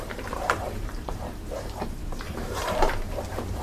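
Wooden spoon stirring thick mashed potatoes in a pot: soft, irregular squelching with light knocks of the spoon against the pot, the loudest about three seconds in.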